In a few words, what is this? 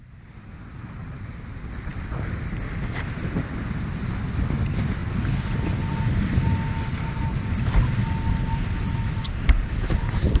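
wind noise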